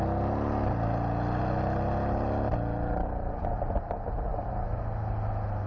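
Porsche 718 Boxster GTS's 2.5-litre turbocharged flat-four engine accelerating hard, its pitch rising with a brief dip about half a second in as it shifts up. About two and a half seconds in it comes off the throttle into a rougher, uneven note with a few pops.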